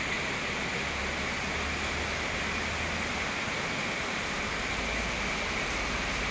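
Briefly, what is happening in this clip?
Heavy rain pouring steadily on trees, leaves and paving: a dense, even hiss. Gusts of wind add low rumbles now and then.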